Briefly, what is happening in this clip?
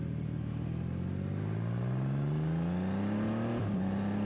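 Motorcycle engine running under way on the road, its pitch wandering gently.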